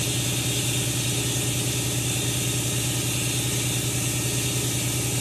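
Shop air compressor running: a steady low hum with a fast, even pulsing.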